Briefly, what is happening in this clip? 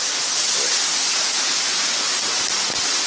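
Spa experience shower spraying water steadily.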